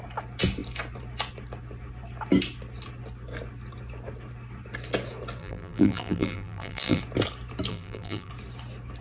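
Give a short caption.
A person chewing and eating close to the microphone, with irregular mouth smacks and short clicks. A faint low hum runs underneath.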